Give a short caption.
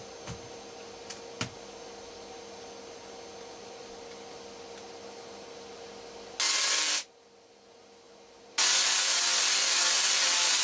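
Small solid-state Tesla coil driven by a full bridge of 40N120 IGBTs, its spark discharges buzzing loudly.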